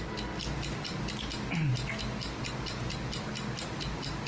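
Rapid, crisp crackling, a few clicks a second, of hard deep-fried pork lumpiang shanghai (spring rolls) being crunched while chewing.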